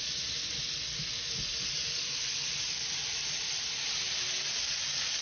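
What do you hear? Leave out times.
Brown butter sizzling steadily in a frying pan, with asparagus spears laid into it, and a few soft knocks of handling.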